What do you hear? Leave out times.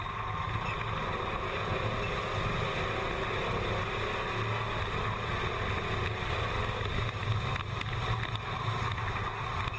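Race car engine heard onboard at speed around an oval track, a loud, continuous engine note that swells and eases slightly through the laps.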